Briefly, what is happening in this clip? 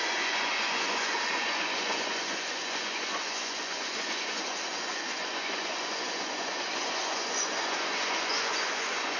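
Covered hopper cars of a freight train rolling past close by: a steady rush of steel wheels on rail, with occasional clacks as the wheels cross rail joints.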